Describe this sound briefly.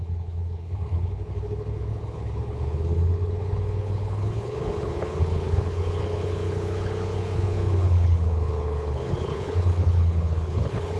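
Truck engine running at the tailpipe and revved several times, with exhaust blowing through two novelty turbo exhaust whistles stuck in the pipe. A wavering whistle-like tone rises and falls with the revs over a deep exhaust rumble.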